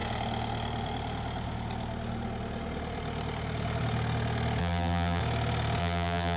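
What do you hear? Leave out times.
Kubota U-55 mini excavator's diesel engine running.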